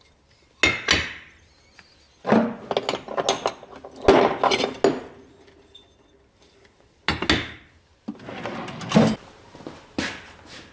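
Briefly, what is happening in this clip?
Sheet-metal offcuts and old saw blades clinking and scraping against each other as a drawer full of them is rummaged through.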